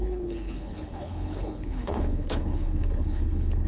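Snow-moving loader's engine running, heard from inside the cab as a steady low drone that picks up about two seconds in. Two sharp knocks sound about half a second apart as it picks up.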